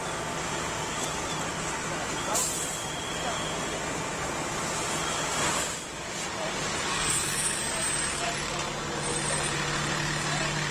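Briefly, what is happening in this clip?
Fire trucks' engines running with a steady low drone, under a jumble of voices and street noise.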